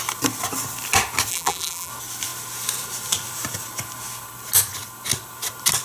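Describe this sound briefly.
Hard plastic toy track pieces being handled and fitted together: irregular clicks, taps and rubbing of plastic on plastic, with a few sharper snaps, over a faint steady hum.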